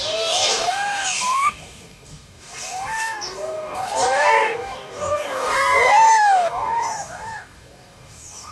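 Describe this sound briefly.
Many macaques cooing together: short calls that rise and fall in pitch, overlapping in a busy chorus with brief lulls, and a few patches of higher hiss.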